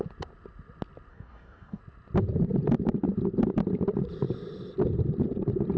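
Underwater, a scuba diver's exhaled breath bubbling out of the regulator in a long loud rush that starts about two seconds in, breaks off briefly near the end and starts again. Scattered sharp clicks are heard throughout.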